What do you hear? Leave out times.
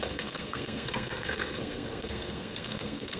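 Scattered light metallic clicks and clinks of hand tools being handled: a socket extension being found and fitted to a small torque wrench.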